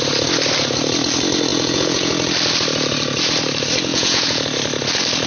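Husqvarna two-stroke chainsaw engine running at a steady speed, not cutting.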